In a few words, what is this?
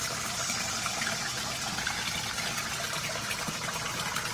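pond water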